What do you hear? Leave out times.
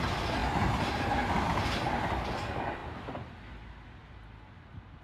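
NS double-deck electric passenger train passing over a level crossing, its wheels clattering on the rails.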